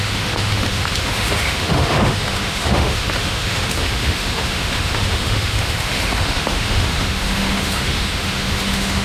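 Steady rain falling on lake water and the boat, with a low hum underneath and two brief louder bursts about two seconds in.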